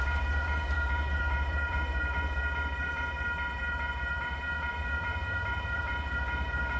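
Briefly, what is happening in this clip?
Grade-crossing warning bells ringing steadily over a low rumble.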